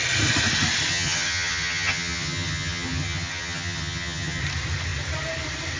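Kitchen faucet running water into a stainless steel sink: a steady rushing hiss of water.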